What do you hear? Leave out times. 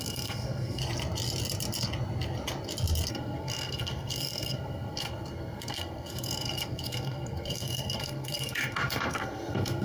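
Tin snips cutting sheet steel, trimming the crimped, bottle-top-like edge off a die-pressed steel cup washer.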